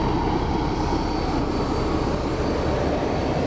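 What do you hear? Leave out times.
A Romanian LDH 1250 diesel-hydraulic shunting locomotive runs hard as it passes, with a steady low rumble. Its passenger coaches roll by behind it, with brief high wheel squeals now and then.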